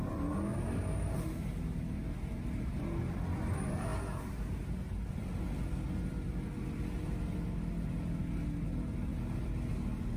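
Hellion twin-turbo 2018 Ford Mustang GT's 5.0 V8 accelerating hard in fourth gear under boost at wastegate pressure, heard from inside the cabin.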